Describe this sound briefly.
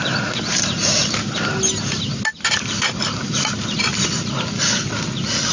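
Heavy cleaver chopping raw chicken on a chopping block: repeated sharp chops at irregular intervals, with rubbing and handling noise between them.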